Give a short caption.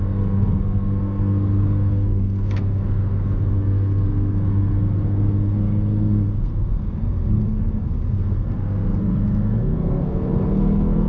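Hyundai i30 N's 2.0-litre turbocharged four-cylinder engine working hard on track.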